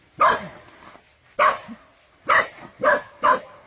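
A dog barking: five short, sharp barks at uneven intervals.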